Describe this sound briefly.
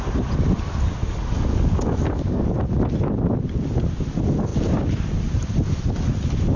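Wind buffeting the camera microphone.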